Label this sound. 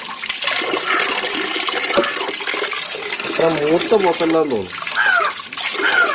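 running water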